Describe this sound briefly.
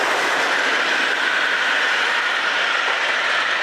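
Steam-hauled passenger train passing close, the coaches' wheels clattering over the rail joints.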